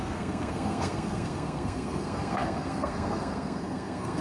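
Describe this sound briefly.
Terex RH30F hydraulic excavator running steadily under load while its Xcentric XR80 vibrating ripper breaks into rock, with a handful of sharp knocks and cracks of rock.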